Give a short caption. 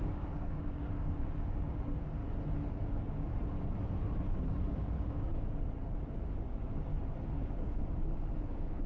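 Semi truck driving at highway speed, heard from inside the cab: a steady low engine drone with road and tyre noise.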